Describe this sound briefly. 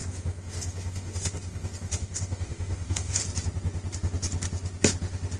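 Kawasaki Mule utility vehicle's engine idling steadily with a low, fast pulse. A few light clicks are scattered over it.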